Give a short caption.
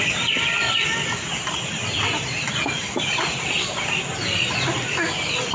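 Chickens clucking in the background, short faint calls on and off. There are also a few sharp clicks, likely the knife tip touching the steel bowl while scoring a raw chicken.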